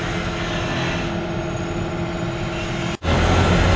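Steady mechanical drone of workshop equipment. About three seconds in it cuts off abruptly and a louder, deeper hum takes over.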